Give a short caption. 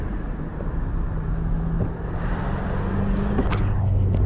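Road noise from a car and the bicycle riding right beside it, with wind rushing over a handheld GoPro's microphone.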